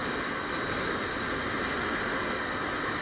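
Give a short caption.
Steady road and engine noise from a vehicle driving along.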